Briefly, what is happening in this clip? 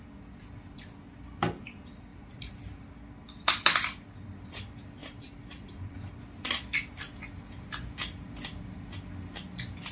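Close-miked eating sounds: crisp bites into raw vegetables and wet chewing, with sharp clicks and snaps.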